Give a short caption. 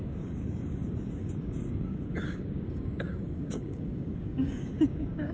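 Steady wind rumbling on the microphone, with a few short sharp sounds as a puppy digs and noses in beach sand.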